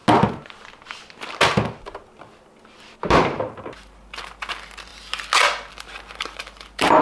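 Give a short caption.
Kitchen items handled close up: a run of sharp clicks and knocks from a fridge's plastic drawer, containers and lids being set down.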